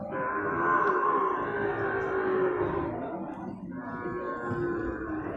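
Young water buffalo calling with two long moos, the first about three and a half seconds long, the second shorter and starting about three and a half seconds in.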